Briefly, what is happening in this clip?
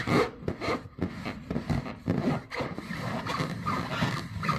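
Claws scratching at an inflated rubber balloon: dense, irregular scrapes and rubbing squeaks that go on throughout.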